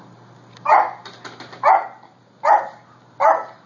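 A Yorkshire terrier barking four times, short sharp barks about a second apart.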